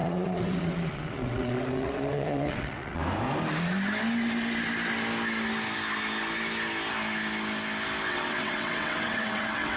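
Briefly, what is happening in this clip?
Car engine revving hard.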